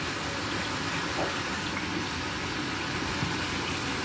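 A hot skillet of zucchini in tomato sauce hissing and bubbling steadily, with water just added to the pan.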